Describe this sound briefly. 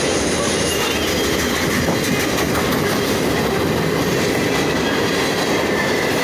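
Freight train cars rolling past in a steady rumble.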